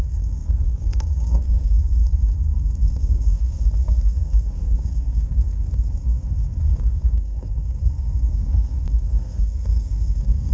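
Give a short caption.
Steady, heavy low rumble of wind buffeting and road vibration on a GoPro mounted on a road bike riding uphill, with a faint steady hiss and a few light clicks.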